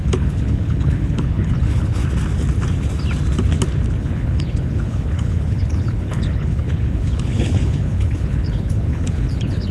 Berlin Tempelhof Birds - dun crows
dun crows have taken over, picking sunflowerseed
Berlin, Germany, 13 November